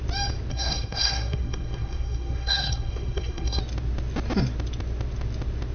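Small Maltese dog whimpering: three short, high-pitched squeaky whines in quick succession about half a second in, then another about two seconds later and a fainter one after that.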